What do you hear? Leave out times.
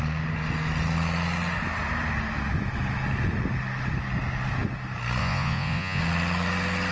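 Fiat 315 tractor's diesel engine running hard while pulling a subsoiler about 50 cm deep.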